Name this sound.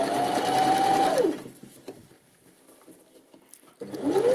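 sewing machine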